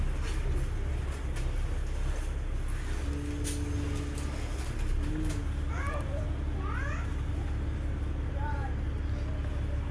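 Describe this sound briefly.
Inside a double-decker bus.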